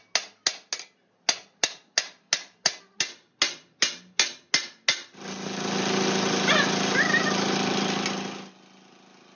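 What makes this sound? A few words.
hammer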